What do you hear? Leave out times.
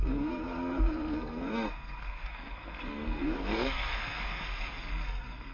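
Off-road dirt bike engine, heard from the rider's seat, revving hard in two long pulls with its pitch climbing and wavering as it goes through the gears. The engine drops back off the throttle between the pulls.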